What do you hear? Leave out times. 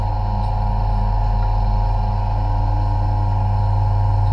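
Steady low machine hum made of several constant tones, holding level throughout with no clear starts or stops.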